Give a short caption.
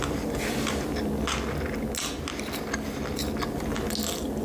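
Close-miked chewing of sushi rolls: soft wet mouth sounds with many small clicks and crunches.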